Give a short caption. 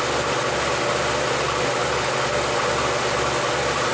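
Steady hum of powered-up industrial machinery.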